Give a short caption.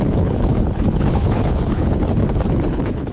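Wind buffeting the microphone at the window of a moving passenger train, over the steady low rumble of the train running on the rails.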